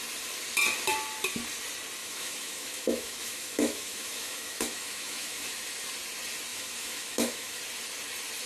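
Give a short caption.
Chopped tomatoes and onions sizzling in oil in a metal pot as they fry down until soft, the sizzle slowly growing quieter. A metal ladle stirs them, knocking sharply against the pot now and then.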